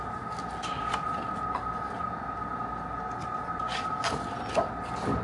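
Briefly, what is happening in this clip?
Laminated menu pages being turned by hand: a few plastic rustles and flaps.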